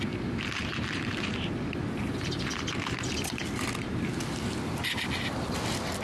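Black-and-white cat crunching dry kibble from a plate: a run of small crisp crackles and clicks, with a couple of louder crunches a little under three and a half seconds in and again about four and a half seconds in.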